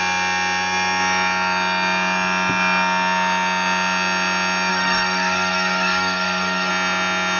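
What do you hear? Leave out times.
Brushless motor on a dyno run by a Kontronik Kosmik 200 speed controller at 50% throttle and about 50 amps of load, giving a steady electric whine made of several fixed pitches with no change in speed.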